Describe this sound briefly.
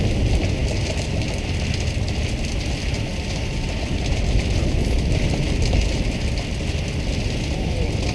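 Steady rumble of a fishing boat's engine mixed with the rushing hiss of water spray on the sea surface.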